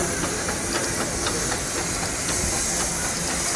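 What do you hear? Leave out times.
Steam traction engines and a steam wagon standing in steam.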